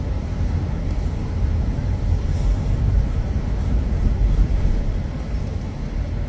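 Steady low rumble of a car driving slowly, heard from inside the cabin: engine and tyre noise.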